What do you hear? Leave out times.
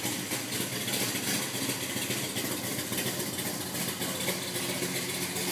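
1969 Plymouth Road Runner's 440 Six Pack big-block V8, fed by three two-barrel carburettors, idling steadily.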